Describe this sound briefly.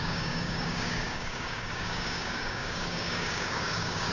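Gulfstream GV business jet's twin Rolls-Royce BR710 turbofans running at taxi power. A steady whine over a low hum.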